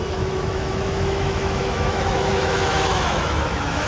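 A vehicle's road and engine noise heard from inside the cabin while driving: a steady rumble and hiss. A steady tone is held through the first three seconds and then fades.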